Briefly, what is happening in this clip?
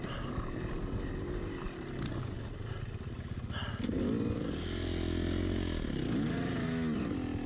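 Yamaha YZ250 two-stroke dirt bike engine being ridden hard, the revs rising and falling repeatedly through gear changes and throttle.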